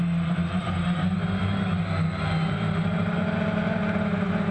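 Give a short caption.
Small drone's electric motors and propellers running in flight, heard from the camera on board: a loud, steady buzzing whine whose pitch wavers slightly as the throttle changes.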